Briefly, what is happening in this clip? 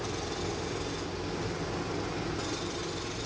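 Several jackhammers hammering at once without a break, loud, breaking up concrete on an elevated parking structure.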